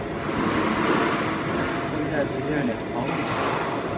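Steady workshop background noise with faint, indistinct voices in the distance and two brief swells of hiss.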